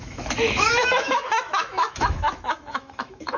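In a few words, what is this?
child laughter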